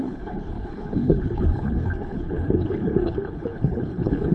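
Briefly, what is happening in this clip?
Underwater recording of a scuba diver's regulator.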